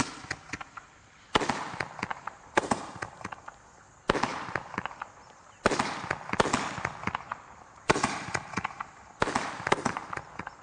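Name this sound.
firework cake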